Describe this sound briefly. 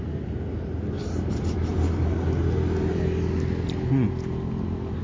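Street traffic: a motor vehicle's engine running steadily, slowly growing louder.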